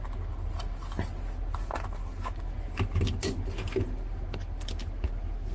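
Scattered light clicks and faint rustling from a coin in its plastic holder being handled, with a few sharper clicks between about two and four seconds in, the sharpest about three and a half seconds in.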